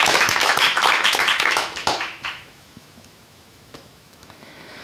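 Audience applauding, the clapping dying away about two seconds in and leaving a quiet hall.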